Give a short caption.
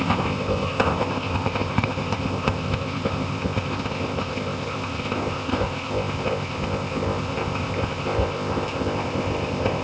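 Model train running along the layout track, heard from a camera riding in a car behind the locomotive: a steady rumble of wheels and drive, muffled by the camera's waterproof case.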